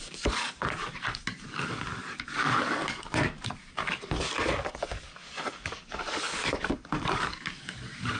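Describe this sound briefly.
A scored sheet of wrapping-paper-faced card being handled and folded along its score lines by hand: irregular crinkling and rustling of the paper, with many short sharp creasing taps.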